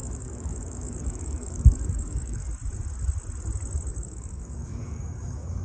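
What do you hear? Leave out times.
Summer insects trilling steadily at a high pitch.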